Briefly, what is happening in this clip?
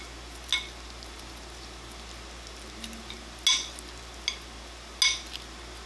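Metal butter knife and spoon clinking against a plate while separating the top fillet of a grilled ribbon fish from its bones: about six sharp, briefly ringing clinks spaced irregularly.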